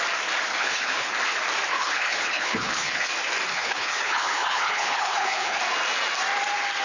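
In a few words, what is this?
audience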